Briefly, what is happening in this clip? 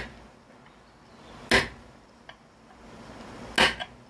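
Hammer striking a small electric motor's armature.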